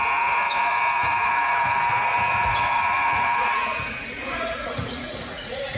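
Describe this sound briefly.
Basketball being dribbled on a hardwood gym floor, with sneakers squeaking and players calling out.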